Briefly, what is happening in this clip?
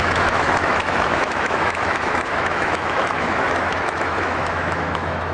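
Audience applauding.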